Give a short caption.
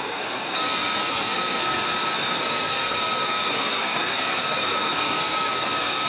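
An F-35A's Pratt & Whitney F135 turbofan running at idle during a hot-pit refuelling: a steady rushing roar.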